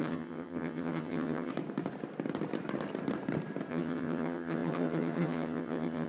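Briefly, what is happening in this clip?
Fireworks display: a dense, continuous barrage of bangs and crackling pops from many shells bursting at once.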